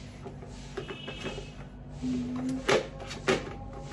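Plastic parts of a multi-function vegetable cutter and salad spinner being handled and fitted together. There are light rattles and taps, then two sharp plastic clicks about half a second apart, about three seconds in, as the pieces snap into place.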